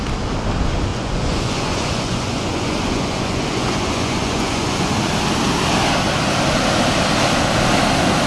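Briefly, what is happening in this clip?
Heavy ocean surf breaking on a concrete-block breakwater.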